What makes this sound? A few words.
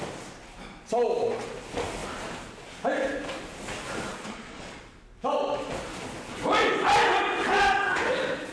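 voice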